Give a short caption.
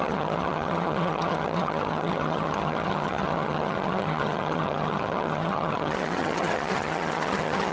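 Shallow river running over cobbles.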